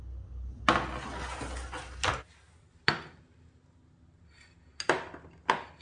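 About a second and a half of scraping noise, then four sharp clinks of crockery and a knife being set down on a marble countertop.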